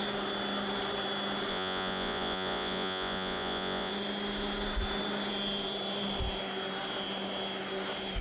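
DeWalt random orbit sander running steadily as it sands a wooden box lid, a constant motor whine over the rasp of the pad. Near the end it is switched off, and its pitch falls as it winds down.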